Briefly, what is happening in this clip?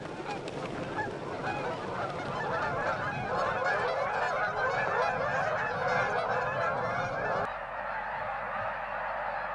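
Large flocks of geese honking, a dense chorus of overlapping calls.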